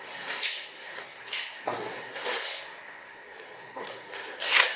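Latex twisting balloon being handled and knotted: several short rubbery squeaks and rubs of the inflated balloon as it is stretched and its neck is tied off, the loudest near the end.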